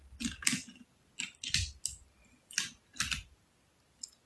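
A few quiet, scattered clicks and taps close to the phone's microphone, about eight in all, typical of a phone being handled or its screen tapped.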